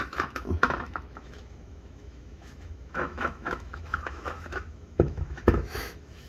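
Handling noise as a Canik pistol is lifted out of its plastic hard case: small clicks and crinkles of plastic and the paper tag, then two sharper knocks near the end.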